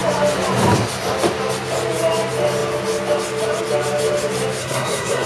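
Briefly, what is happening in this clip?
Fingers rubbing pastel colour into paper to blend it, a steady soft scraping.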